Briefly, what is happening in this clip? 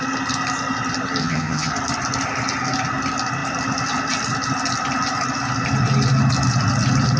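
Running water splashing onto wet paving over a steady hum.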